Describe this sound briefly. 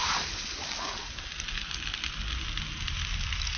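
Sliced red peppers and mushrooms sizzling in a frying pan on campfire embers: a steady frying hiss with small crackles.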